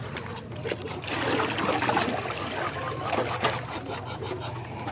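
Water poured from a plastic bucket into a plastic tub, splashing and trickling. It is heaviest from about a second and a half to four seconds in, then eases to a dribble.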